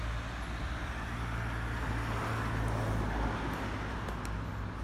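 Road vehicle engine running close by, a steady low hum with road noise that grows louder towards the middle and then eases off.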